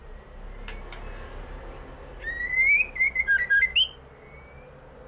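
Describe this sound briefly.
White-rumped shama singing, the call of a female shama to a male: three bursts of whistled phrases that rise and tumble, laced with sharp, very high clicking notes, with pauses between them.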